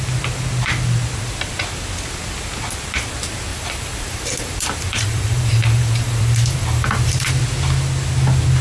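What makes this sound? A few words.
drill pen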